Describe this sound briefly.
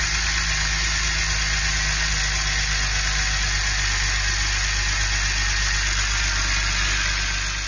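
BMW N52 3.0-litre straight-six engine starting after a valve stem seal replacement.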